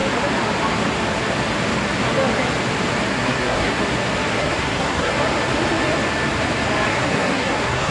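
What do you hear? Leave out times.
Steady background hubbub in an aquarium hall: indistinct voices of visitors over a constant rushing noise.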